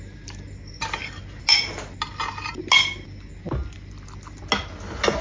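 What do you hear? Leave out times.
Metal spoon clinking and scraping against glass and ceramic dishes and a drinking glass while silken tofu, sago pearls and syrup are scooped out.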